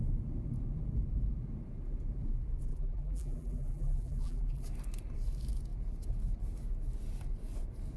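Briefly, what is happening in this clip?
Car driving along the road, its tyre and engine rumble heard from inside the cabin.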